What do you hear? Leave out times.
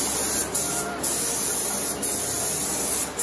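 Compressed-air primer spray gun hissing as it sprays primer onto car body panels.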